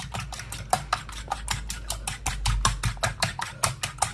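Fork beating eggs in a china bowl, its tines clicking rapidly and evenly against the bowl at about seven taps a second.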